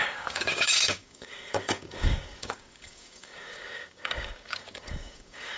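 Sharp metallic clinks and light knocks from a screwdriver and small metal hardware being handled and set down on a workbench while a screw and coax connector are taken out of a fixture box. The loudest clink comes about half a second in, followed by scattered lighter clicks and a few dull knocks.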